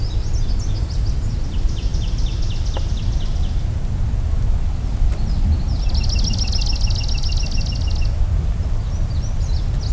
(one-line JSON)
{"title": "Grass Lake Sanctuary - Remote Sounds", "date": "2010-07-18 01:05:00", "description": "A remote part of the sanctuary, with tall plants and uneven footing. At the end of this recording, my cell phone ringtone is heard -- thats my friend Patty calling, to join me here on World Listening Day!", "latitude": "42.24", "longitude": "-84.07", "altitude": "300", "timezone": "America/Detroit"}